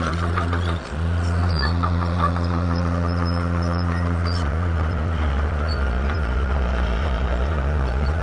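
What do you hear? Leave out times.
Heavy diesel engine of a bulldozer running steadily with a deep hum.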